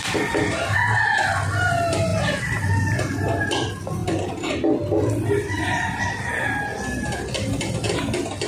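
Two faint, drawn-out calls with falling pitch, one about half a second in and another about five and a half seconds in, heard under low background noise.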